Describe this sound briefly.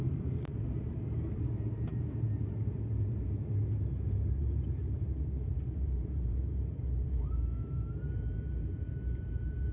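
Cabin noise of an ATR 72-600 taxiing, its Pratt & Whitney PW127 turboprops running: a steady low rumble.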